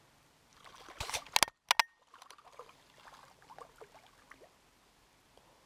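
Handling noise from a light spinning rod and reel: a cluster of sharp clicks and knocks about a second in, then a string of soft ticks and rustles.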